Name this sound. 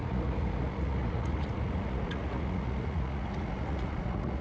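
ambient noise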